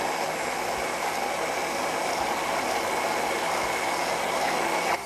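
Hand-held immersion blender running steadily, its blade pureeing roasted eggplant and olive oil into a cream in a tall plastic beaker. The motor dips briefly about five seconds in, then runs on.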